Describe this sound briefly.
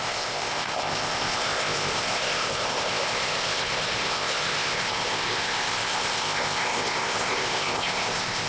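Rural morning outdoor sound.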